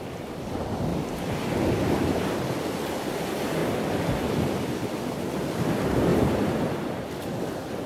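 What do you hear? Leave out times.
Sea waves washing onto a shore.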